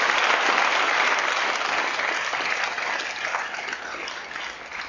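An audience applauding: many hands clapping in a dense patter that slowly dies away toward the end.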